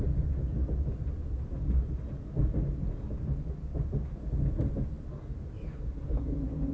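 Lastochka electric train running, heard from inside the carriage: a steady low rumble of the wheels on the track. A humming tone sounds at the start and comes back about six seconds in.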